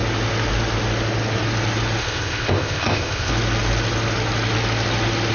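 Diced chicken sizzling and bubbling in a little water in a frying pan, over a steady low hum. Two sharp clacks a little over two and a half seconds in, the second the loudest.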